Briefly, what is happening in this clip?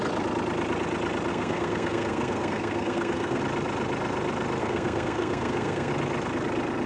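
Kubota B2601 compact tractor's three-cylinder diesel engine idling steadily.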